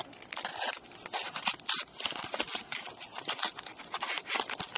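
A paper mailing envelope being pulled and torn open by hand: a steady run of crinkling and crackling.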